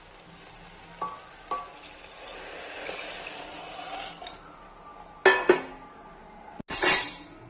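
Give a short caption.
Vegetables and spices sizzling in a pressure cooker while a metal spoon stirs them, with sharp clinks of the spoon against the pot.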